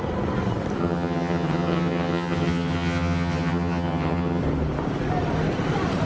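Street traffic: a steady hum of motorbike and car engines passing on the road.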